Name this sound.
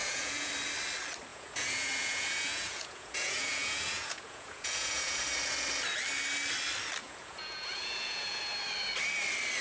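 cordless drill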